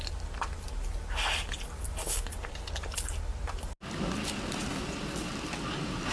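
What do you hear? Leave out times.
Close-miked chewing and wet mouth sounds of someone eating soft chocolate lava cake from a spoon, many small clicks of lips and tongue over a steady low hum.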